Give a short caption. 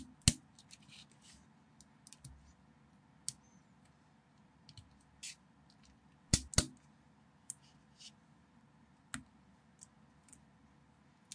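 Small plastic building bricks clicking as they are handled and snapped together.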